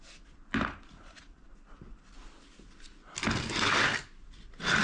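Handling noise from a plastic milk-crate cray pot: a sharp click about a second in, then two bursts of plastic scraping and rattling.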